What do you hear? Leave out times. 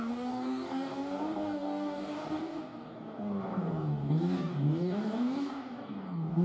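A slalom competition car's engine being revved hard and backed off again and again.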